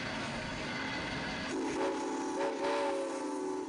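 Steam whistle of Western Maryland 2-8-0 locomotive No. 734, a chord of several notes, blown in about four blasts starting a little under two seconds in, one of them long, the last a short toot. Before it a steady rushing hiss with a low hum.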